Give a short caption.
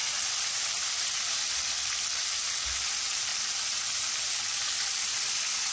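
Yogurt-marinated chicken pieces sizzling steadily in hot oil in a nonstick kadai, a loud even frying hiss.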